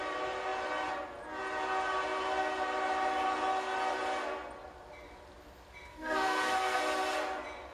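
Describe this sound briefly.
Loaded freight cars rolling past close by, a steady rumble of steel wheels on rail.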